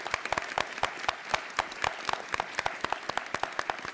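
Audience in an auditorium applauding, a dense, steady run of many hands clapping.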